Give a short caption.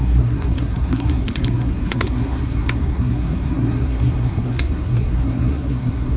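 Steady low background hum, with a few small sharp clicks as a small plastic paint jar is unscrewed and its lid set down on the table.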